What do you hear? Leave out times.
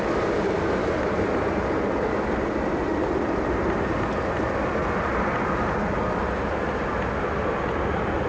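Boeing 747 freighter's four turbofan engines running as the jet rolls along the runway.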